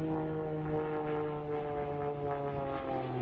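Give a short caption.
Propeller-driven aerobatic aircraft's engine running in flight.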